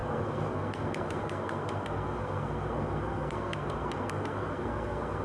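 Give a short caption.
Small plastic toy pieces clicking and tapping as they are handled, in a few quick clusters of light clicks, over a steady low hum.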